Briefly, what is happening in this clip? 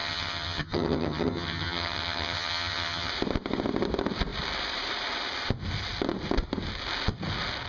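Fireworks display: aerial shells bursting in a fast, irregular series of sharp bangs and booms, some in dense clusters of cracks.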